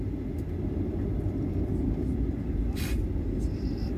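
Steady low rumble inside the cabin of a Boeing 737-900ER taxiing, from its CFM56-7B engines and rolling wheels, with a short hiss about three seconds in.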